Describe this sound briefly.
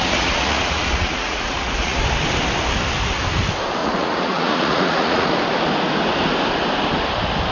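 Small waves washing in over a shallow sandy shoreline, with wind buffeting the microphone in a low rumble that comes and goes.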